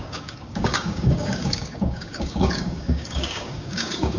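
A few faint, irregular taps and knocks of crushed garlic cloves being scraped off a wooden cutting board with a chef's knife and dropped into a glass jar.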